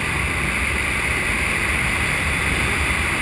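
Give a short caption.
Steady rush of wind past a paraglider in flight, buffeting the camera's microphone: an even hiss over a low rumble, unchanging throughout.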